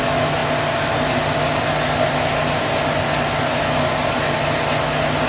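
Steady room hum and hiss with a faint high whine, and a small click near the end.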